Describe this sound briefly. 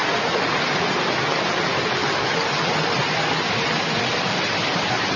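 Muddy floodwater rushing over rocks and through undergrowth: a loud, steady rush of fast-flowing water.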